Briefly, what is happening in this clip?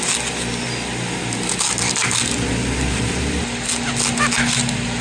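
Handling noises: irregular crackling and crinkling, as of a plastic bag and leafy vegetables being handled, over a steady low hum.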